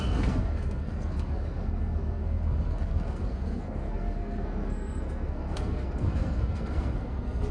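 Scania N230UD double-decker bus running along the road, heard from inside the cabin: a steady low engine rumble under road and body noise, with a few faint ticks.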